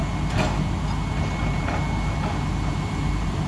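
Diesel engine of heavy construction machinery running steadily with a low drone, and a single sharp knock about half a second in.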